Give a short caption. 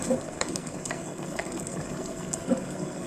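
Chickpea curry simmering in a stainless steel pot with faint bubbling pops.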